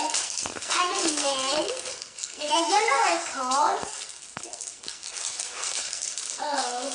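Children's high voices talking in short stretches, with a few sharp clicks and crinkles from candy wrappers being handled.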